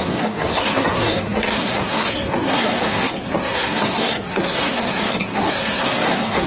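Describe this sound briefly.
Water-powered sash sawmill running.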